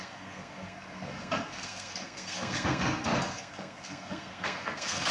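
Rummaging in an open refrigerator: items and containers being moved about on its shelves, with bursts of clatter about two and a half seconds in and again near the end, over a steady low hum.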